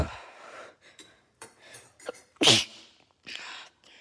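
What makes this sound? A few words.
sneeze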